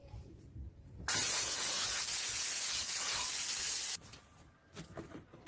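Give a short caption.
Water jetting hard from an open PVC tap and spattering onto concrete.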